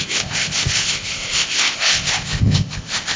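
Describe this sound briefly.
Rapid, repeated scraping strokes of a hand tool rubbing against a cement-rendered wall. The old, cracked and peeling cement screed and paint are being taken off to prepare the wall for gum screeding.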